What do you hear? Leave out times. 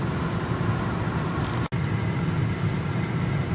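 Steady city street ambience: a constant low hum of distant traffic.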